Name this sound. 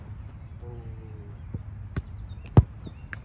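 football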